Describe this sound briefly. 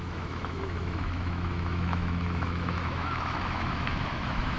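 A minivan driving slowly along a gravel road toward and past, its engine hum and tyres on gravel growing gradually louder.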